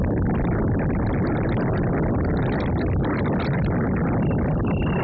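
Strong wind buffeting the microphone: a steady, dense low rumble with no break. A thin steady high tone comes in near the end.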